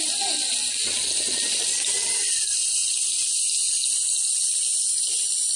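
Fish frying in hot oil in a wok: a steady sizzle with small crackling pops.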